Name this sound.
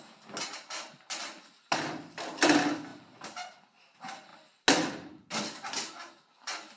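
basketball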